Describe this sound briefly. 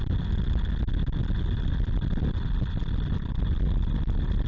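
Motorcycle on the move, its engine running steadily under heavy wind rush on the camera microphone.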